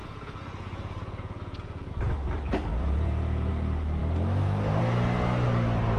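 Small delivery motorcycle's engine idling with a steady throb, then revving up about two seconds in and rising in pitch as it pulls away, with a sharp click or two as it sets off.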